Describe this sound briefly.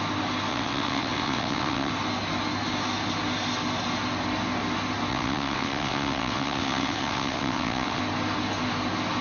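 Wood lathe running steadily while a hand-held chisel cuts a spinning wooden spindle: a constant motor hum under the continuous hiss and scrape of the cut.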